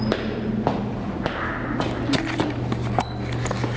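Footsteps climbing stone stairs: irregular short knocks and scuffs, with a steady low hum underneath.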